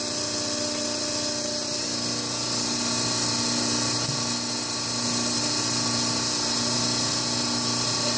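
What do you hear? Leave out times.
Automatic pan-greaser / egg-wash sprayer turned on, spraying water through its nozzles.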